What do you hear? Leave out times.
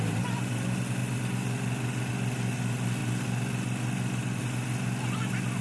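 Caterpillar 287B compact track loader's diesel engine running steadily while it lifts and sets a log onto a sawmill bed.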